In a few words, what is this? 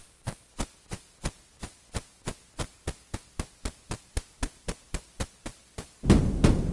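synthesizer module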